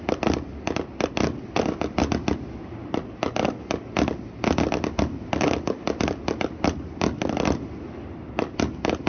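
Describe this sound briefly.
Aerial fireworks display.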